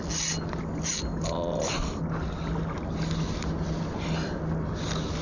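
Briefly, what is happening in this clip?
Spinning reel being cranked to retrieve fishing line, with water splashing in short bursts against a paddle board over a steady low hum.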